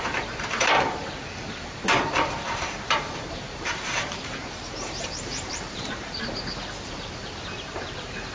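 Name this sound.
wrench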